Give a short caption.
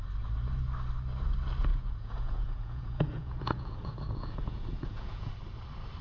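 Jeep Grand Cherokee engine running as it drives, with the engine note swelling with the throttle a couple of times.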